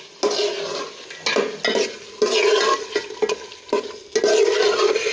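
Meat being stir-fried in spiced masala in a karahi: a spoon scrapes and knocks against the pan in irregular strokes over a steady sizzle.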